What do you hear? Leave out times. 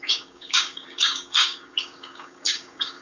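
Close-up wet eating sounds.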